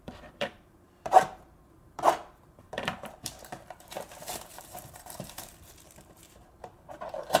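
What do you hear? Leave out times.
Sealed trading-card boxes and cards being handled on a table: irregular knocks and clicks as boxes are picked up and set down, with stretches of cardboard and plastic rustling between them.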